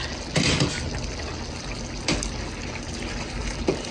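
Pot of beef stroganoff Hamburger Helper simmering on a stove as it is stirred. There is a sharp metal clatter about half a second in and lighter clinks later.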